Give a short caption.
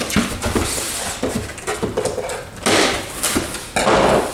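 Knife slitting packing tape on a cardboard box, several sharp ripping swishes, and the cardboard flaps being pulled open.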